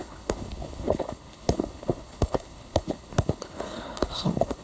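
A run of sharp, irregular clicks and taps, roughly two a second and varying in loudness, over a quiet background.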